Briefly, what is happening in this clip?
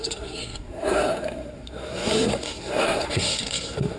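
Climbing noise on a via ferrata: gloves and shoes scraping on limestone, and carabiners clicking and rattling against the steel safety cable, with the climber's heavy breathing between moves.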